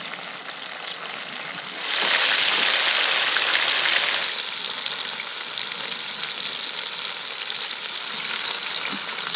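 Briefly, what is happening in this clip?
Pieces of wild boar meat sizzling as they fry and brown in a pot.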